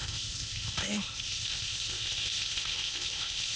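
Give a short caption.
Butter sizzling steadily as it melts in a hot frying pan on a portable gas stove.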